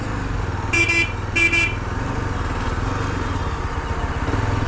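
Motorcycle engine running steadily at low speed, with two short horn beeps about a second in, half a second apart.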